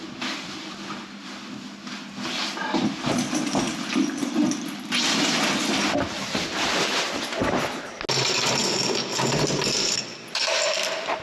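Fabric and bag rustling and handling sounds as a coat and backpack are handled, irregular, with louder scrapes about halfway through and again near the end.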